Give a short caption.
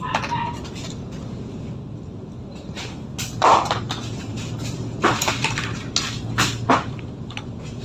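Scattered clicks, taps and light clatter of broken plastic CD pieces being picked up and set down on fabric and a tabletop.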